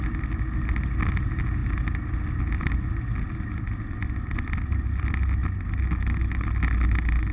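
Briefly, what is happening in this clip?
Polaris RZR side-by-side's engine running steadily under way, with a low drone.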